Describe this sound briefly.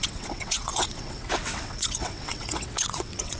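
A person eating close to the microphone: chewing and biting, with irregular wet clicks and small crunches.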